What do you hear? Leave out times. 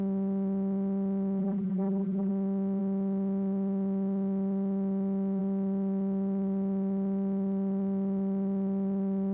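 Steady electrical hum in the audio line of a video playback with no signal: a low buzzy tone with a ladder of higher overtones that never changes. There is no programme sound, only the hum of the playback and capture chain.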